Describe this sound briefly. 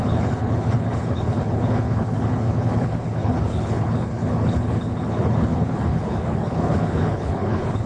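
Cummins ISL9 diesel engine of a Nova Bus LFS with an Allison B400R automatic transmission, heard from inside the bus. It runs under way.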